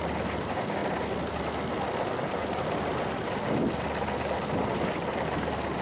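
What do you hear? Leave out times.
Dust-storm wind rushing and gusting over the microphone, swelling louder a few times, with a low steady hum underneath.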